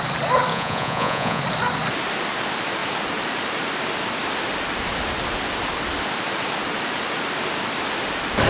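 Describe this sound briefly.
Countryside insect ambience.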